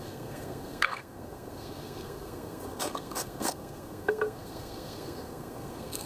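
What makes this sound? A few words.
moka pot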